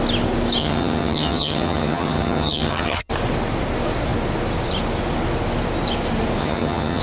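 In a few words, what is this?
bird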